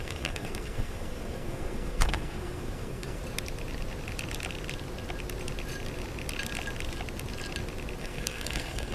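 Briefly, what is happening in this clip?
Crisp breaded fried chicken rustling and crackling as fingers pick at it on a plate: small crinkly clicks in bursts.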